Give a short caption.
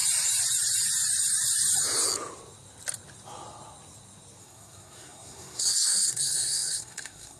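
Fishing reel's drag screaming as the kite pulls line off the spool.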